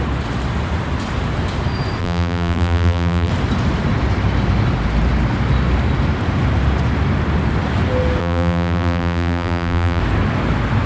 park Moniuszki ul. Kilinskiego Lodz